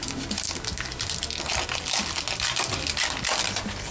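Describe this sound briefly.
Hands crinkling a foil Pokémon booster pack wrapper and handling the trading cards: a run of irregular crackles.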